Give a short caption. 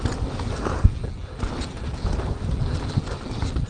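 Mountain bike rolling down a dirt trail: steady tyre noise and the bike rattling over the bumps.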